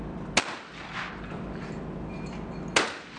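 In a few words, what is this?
shotgun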